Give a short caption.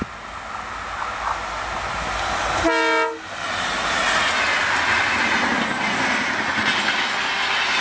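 WDP-4D diesel locomotive's engine rumbling as it approaches at speed.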